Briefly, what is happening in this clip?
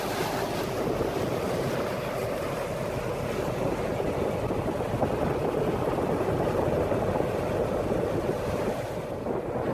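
A boat's engine running steadily under way, with water rushing past the hull and wind buffeting the microphone.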